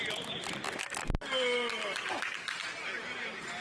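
Outdoor football practice ambience: men's voices shouting and calling out, with scattered sharp clacks and knocks. One loud, sharp knock about a second in.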